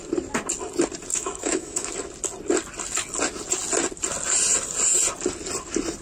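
Close chewing and wet mouth smacks, with fingers squishing through rice and curry, in short irregular clicks several times a second.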